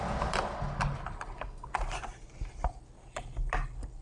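Irregular light clicks and taps from a computer motherboard being handled and turned in the hands, the sharpest about three and a half seconds in, over a faint hiss that dies away about a second in.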